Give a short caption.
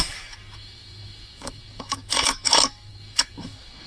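Air rifle shot.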